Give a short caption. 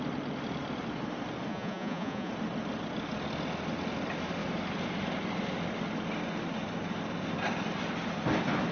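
Diesel engines of heavy construction machinery running steadily, their speed shifting now and then.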